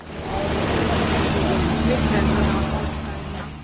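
Old camper van driving slowly past, its engine and tyres growing louder over the first second and fading away towards the end.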